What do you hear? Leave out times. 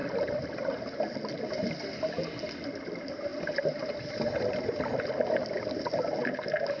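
Scuba regulator exhaust bubbles heard underwater.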